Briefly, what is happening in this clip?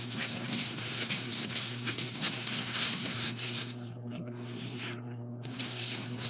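Dry fallen leaves rustling and crunching as feet and a small dog move through them.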